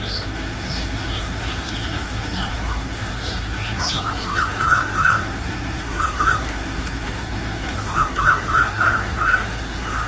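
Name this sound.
cuckoo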